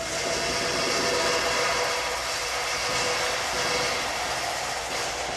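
Something poured from a small metal cup into a large metal bowl: a steady, bright hiss that fades away in the last second.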